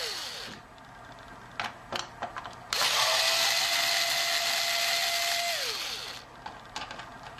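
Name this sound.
cordless screwdriver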